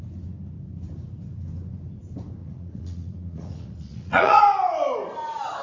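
Low steady rumble of room noise in a small theatre. About four and a half seconds in, one voice breaks in with a loud, drawn-out shout that falls in pitch, and more shouting follows.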